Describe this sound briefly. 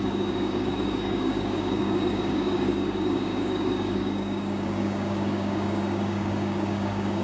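Bench polishing motor running steadily with a buffing wheel spinning, a constant hum under a rushing, whirring noise as watch parts are held to the wheel.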